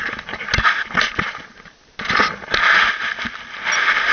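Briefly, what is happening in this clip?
Handling noise on a small camera's microphone.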